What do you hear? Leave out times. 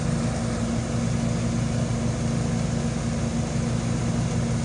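Diesel engines of a New Holland combine harvester and a John Deere tractor running at a steady speed, a continuous drone with a steady hum, as the combine unloads canola into the grain cart.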